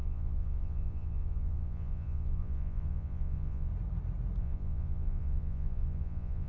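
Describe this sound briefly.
Box truck driving at highway speed, heard from inside the cab: a steady low engine drone and road rumble.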